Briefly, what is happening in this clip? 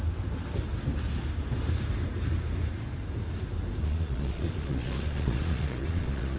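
TGV Lyria 2N2 double-deck high-speed train departing past the platform.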